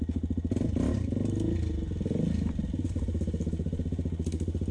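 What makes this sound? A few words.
ATV engine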